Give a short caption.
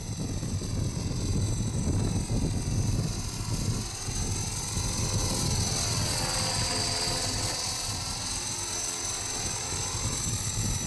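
E-flite Blade CP Pro electric RC helicopter in flight: the high-pitched whine of its Feigao brushless motor and gears with rotor noise, the pitch sliding up and down as it passes and manoeuvres. Wind buffets the microphone with a low rumble underneath.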